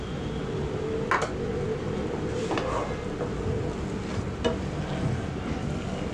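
Grape jam bubbling in a frying pan while a wooden spatula stirs it through, with a sharp knock of the spatula against the pan about a second in and a few lighter knocks after.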